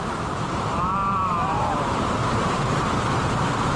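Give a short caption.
Waterfall.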